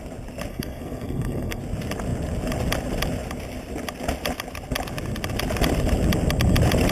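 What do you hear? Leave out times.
Mountain bike descending a dirt and stony trail at speed: a low rush of wind and tyre noise over a point-of-view camera, with frequent sharp clicks and rattles from the bike jolting over roots and stones.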